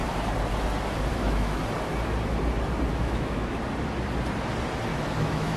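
Steady noise of a busy city street in the rain: a continuous hissing rush over a deep traffic rumble, with a faint engine hum coming in near the end.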